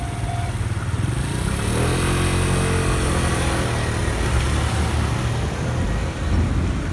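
Idling engines of waiting road vehicles at a level crossing, one engine revving up about two seconds in as traffic starts across. A steady crossing warning tone stops about half a second in as the barriers begin to lift.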